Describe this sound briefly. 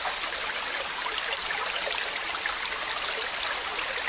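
River water flowing: a steady, even rush.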